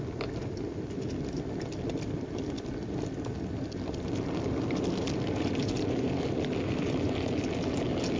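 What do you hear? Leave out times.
Model railway goods train running along the track, heard from a wagon on the train: a steady rumble of wheels and motor with quick irregular clicks over the rail joints.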